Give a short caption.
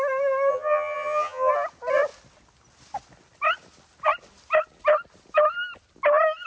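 A pack of beagles baying as they run a rabbit.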